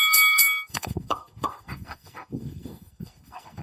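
A bell rung three times in quick succession, with a clear metallic ring. It is followed by a run of short, sharp sounds from shadow boxing: quick exhales with the punches and scuffs of footwork.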